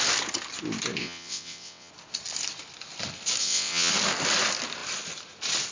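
Rustling with scattered light clicks and knocks, loudest in two rustling bursts: one at the start and one about three and a half seconds in.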